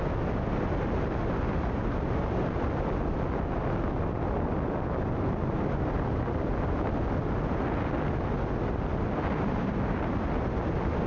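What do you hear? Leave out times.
Steady rush of airflow over the onboard GoPro camera's microphone on a Skywalker 1900 RC glider in flight.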